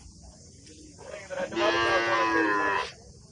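Zebu cattle mooing: one long, steady moo starting about one and a half seconds in and lasting just over a second.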